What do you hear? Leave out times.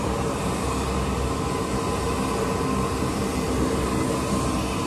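Ski-equipped LC-130 Hercules running its four Allison T56 turboprop engines at ground power on the skiway.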